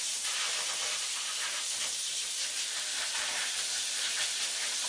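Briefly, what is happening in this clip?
Forced-air dog dryer switching on and blowing a loud, steady rushing hiss of air through its hose and nozzle onto a wet dog's coat. The level wavers a little as the nozzle is moved.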